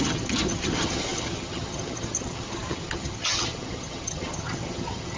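Opossum crunching dry pet food from a bowl: faint, irregular crisp clicks, several in quick succession in the first second, then scattered ones with a slightly longer crunch about halfway through.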